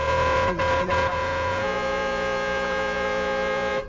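Loud horn sounding: three short blasts, then one long steady blast that cuts off abruptly.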